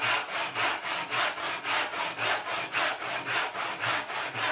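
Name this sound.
hand saw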